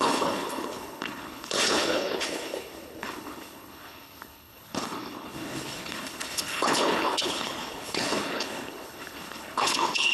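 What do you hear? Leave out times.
Tennis ball struck by racquets and bouncing on an indoor hard court during rallies. Each hit is a sharp pop that echoes around the hall, and the points are separated by short pauses.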